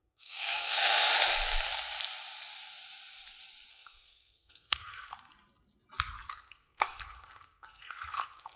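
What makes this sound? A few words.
sizzling oil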